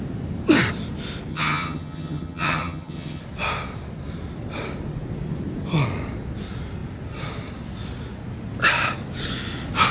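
A person breathing hard in ragged breaths, about one a second, broken by a few short whimpering gasps that slide down in pitch. The loudest gasp comes right at the start.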